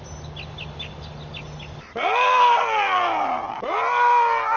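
Two long, loud wailing cries, each rising and then falling in pitch, start about two seconds in. Before them, short high chirps sound over a steady low hum.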